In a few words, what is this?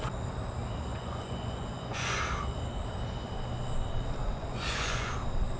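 breathing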